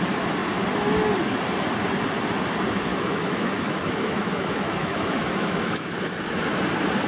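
Small waterfall on a mountain river rushing steadily through a rock chute into a pool, a continuous even rush of white water.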